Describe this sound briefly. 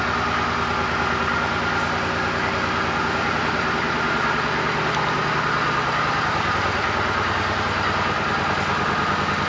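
Suzuki Boulevard M50's 805 cc V-twin engine idling steadily just after start-up.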